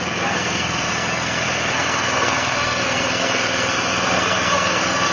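An engine idling steadily, with an even, unchanging note.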